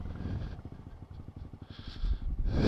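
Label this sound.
motorcycle engine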